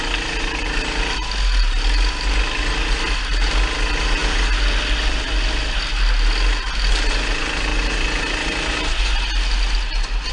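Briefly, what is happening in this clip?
Go-kart engine running under way, heard from a camera mounted on the kart, its speed rising and falling with the throttle over a heavy low rumble.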